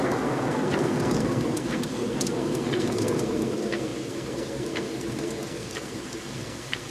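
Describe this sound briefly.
Rain falling with scattered drop ticks.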